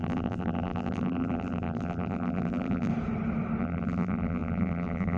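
Copenhagen Metro driverless train running through a tunnel, heard from inside the carriage: a steady rumble of wheels and running gear with a motor whine that sinks gently in pitch.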